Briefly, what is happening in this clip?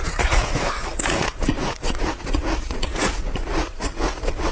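A person crunching and chewing hard frozen ice chunks coated in buckwheat, close to the microphone: dense, irregular cracking and crackling bites.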